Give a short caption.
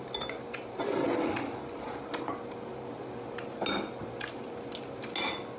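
Metal spoon and fork clinking against ceramic plates and bowls while eating.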